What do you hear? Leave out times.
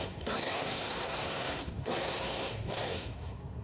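Electric motor and gearbox of a radio-controlled truck whining as it drives through dry leaves, the pitch wavering with the throttle.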